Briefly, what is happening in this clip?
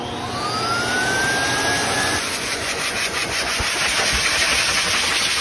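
Forced-air dog grooming dryer switched on.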